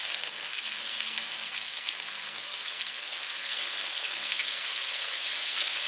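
Marinated chicken pieces frying in oil on a wide tawa, sizzling and crackling steadily as a thin marinade is poured over them. The sizzle grows louder through the second half.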